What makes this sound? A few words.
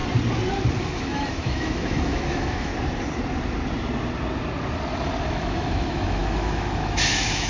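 bus engine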